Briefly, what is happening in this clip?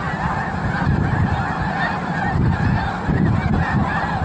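A large flock of snow geese calling: a dense, unbroken chorus of many overlapping honks, with irregular low rumbles underneath.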